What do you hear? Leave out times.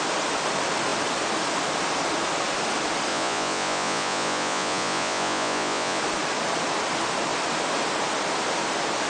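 Fast-flowing river current rushing steadily.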